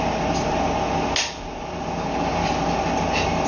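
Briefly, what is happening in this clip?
Steady mechanical hum, such as a room air conditioner or fan running.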